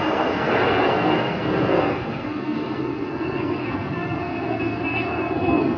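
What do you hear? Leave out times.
A jet airliner passing.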